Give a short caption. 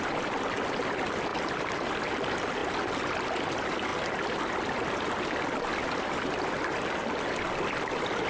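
Water in a rocky stream pouring over a small drop between boulders and churning into a pool below: a steady, unbroken splashing rush.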